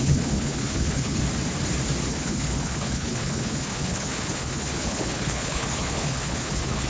Soundscapes > Nature
Very heavy thunder and rainstorm with huge booms and rumbles.